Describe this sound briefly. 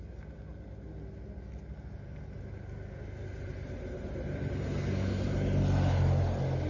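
A passing motor vehicle.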